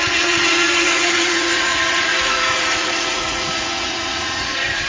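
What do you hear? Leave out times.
FT007 RC speedboat's electric motor whining steadily at speed.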